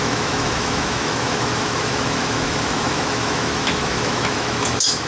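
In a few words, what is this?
power drill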